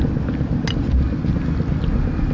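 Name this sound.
background rumble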